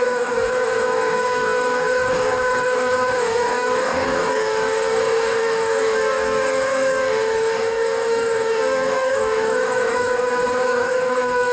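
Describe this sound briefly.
FPV drone's electric motors and propellers whining steadily in flight, the pitch wavering slightly up and down as the throttle changes.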